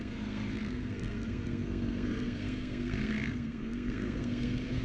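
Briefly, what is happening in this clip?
A KTM dirt bike converted to a snow bike, its engine running under load with the pitch rising and falling over and over as the throttle is worked.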